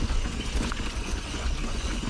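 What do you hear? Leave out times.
Mountain bike being ridden over rough trail: a continuous rush of tyre and wind noise with low rumble, broken by sharp knocks and rattles from the bike as it hits bumps.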